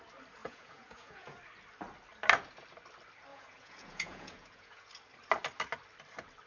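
Metal grill tongs and a knife knocking against a bamboo cutting board as they are handled and set down: one sharp clack about two seconds in, then a quick run of lighter clicks near the end.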